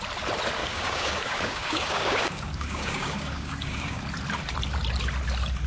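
Shallow sea water lapping and trickling at the shore, with a low wind rumble on the microphone that grows stronger near the end.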